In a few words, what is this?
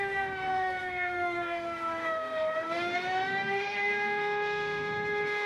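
siren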